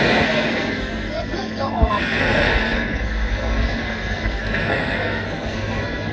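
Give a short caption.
Beach ambience: wind on the microphone and waves washing in, with distant voices and a low steady hum.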